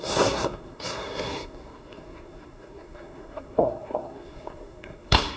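A person slurping instant ramen noodles in two quick slurps, then chewing with a few soft mouth clicks and one sharper click about five seconds in.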